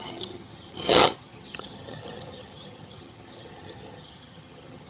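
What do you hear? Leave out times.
Water sloshing in a plastic gold pan as black-sand concentrate is swirled, mostly faint.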